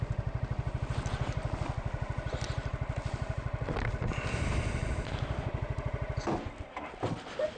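Honda Forza 250 (MF17) scooter's single-cylinder engine idling with an even, rapid pulse. There are a couple of sharp knocks about three and a half seconds in. Near the end the engine cuts off abruptly with a click, followed by a few small clicks.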